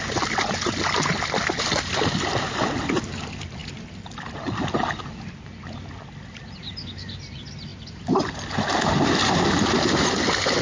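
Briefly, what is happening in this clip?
Dogs splashing and wading through the shallows of a pond, the water sloshing and dripping in uneven bursts.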